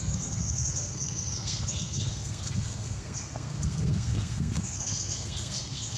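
Small birds chirping in quick, high calls, thickest near the start and again near the end, over a steady low rumble.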